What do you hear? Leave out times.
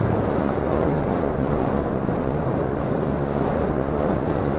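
Motorcycle riding along a gravel dirt track.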